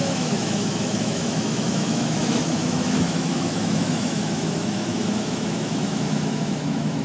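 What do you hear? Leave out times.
Wright Eclipse Urban Volvo single-deck bus heard from inside while under way: its diesel engine and cooling fan give a steady drone over road noise and hiss.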